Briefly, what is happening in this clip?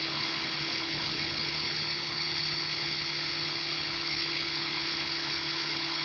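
Align T-Rex 600 Pro radio-controlled helicopter heard from on board in flight: a steady high whine over a lower rotor hum.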